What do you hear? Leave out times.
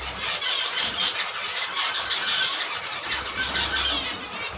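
Gouldian finch chicks begging for food with a fast, unbroken stream of high-pitched chirps.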